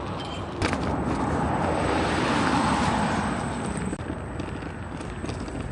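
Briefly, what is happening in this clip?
A car driving past on a city street.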